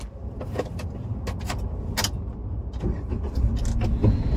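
Scattered clicks and knocks of a phone being handled and moved about inside a car cabin, over a low steady rumble.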